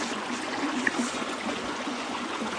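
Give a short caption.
Small, shallow rocky stream trickling and babbling steadily over stones.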